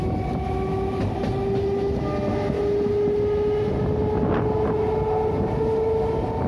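Eastern Railway suburban EMU train on the run: its traction motor whine rises slowly in pitch as the train gathers speed, over a steady rumble of wheels on the rails, with a few short clicks from the track.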